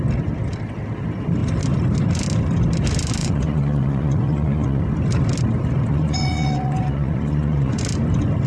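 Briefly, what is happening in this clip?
Car road noise heard from inside the cabin while driving: a steady low engine and tyre rumble.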